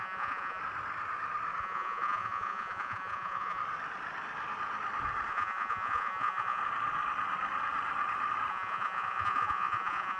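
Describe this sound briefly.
HO scale model locomotive running along the track, heard from a camera riding on the train: a steady, fairly high-pitched hum of the running gear.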